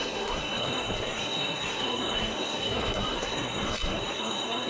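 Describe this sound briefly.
Rushing water of a river rapids under a steady, shrill chorus of insects.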